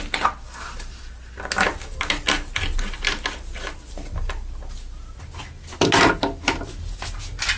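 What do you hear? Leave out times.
Hand-fitting of a wooden jig: scattered knocks, clicks and rubbing of wood and metal parts being handled and set in place.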